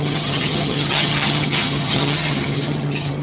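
Kitchen clatter: light knocks of utensils and containers being handled at the counter, with a brief ringing clink about halfway through, over a steady low hum.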